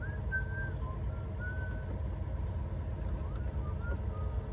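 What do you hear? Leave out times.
Semi-truck's diesel engine running as the truck rolls slowly, heard from inside the cab as a steady low rumble.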